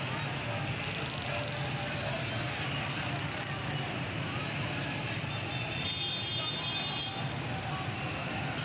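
Steady street traffic noise of motorcycle and vehicle engines running, mixed with voices of people on the street.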